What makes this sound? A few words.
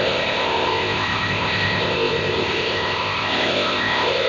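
vacuum pump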